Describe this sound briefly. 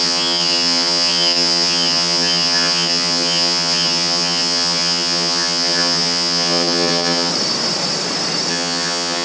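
Insect chorus.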